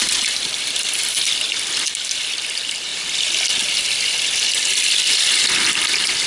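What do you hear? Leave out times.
Small waves lapping and splashing against a stony lakeshore, with a few sharp clicks and knocks scattered through.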